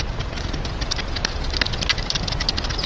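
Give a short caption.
Long-handled garden tool working through loose, clumpy soil: a faint, irregular patter of small clicks and scrapes as the tool drags and knocks through the dry clods, over a low steady rumble.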